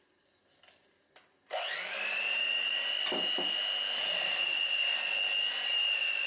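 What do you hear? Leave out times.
Electric hand mixer with dough hooks running in a stiff flour-and-water dough in a steel bowl.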